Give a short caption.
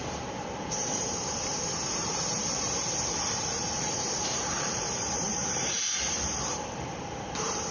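Gravity-feed airbrush spraying thinned paint.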